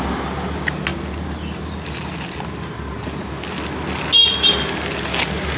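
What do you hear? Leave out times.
A motor vehicle engine runs in the background.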